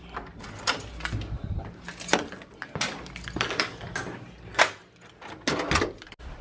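Metal lever handle and latch of a door clicking as the door is opened, followed by a string of scattered sharp clicks and knocks, the loudest about four and a half seconds in.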